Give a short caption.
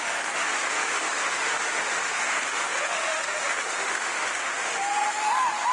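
Large audience applauding steadily in a concert hall.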